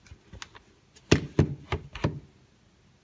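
Handling noise: a scatter of light clicks and knocks, the loudest a little under one and a half seconds in, followed by a quick run of smaller ones.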